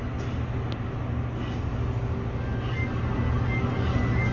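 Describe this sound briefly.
A steady low hum that slowly grows louder.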